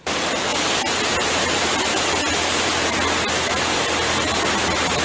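Water pouring over a small concrete weir and rushing down its spillway channel: a loud, steady rush that starts abruptly about a third of a second in.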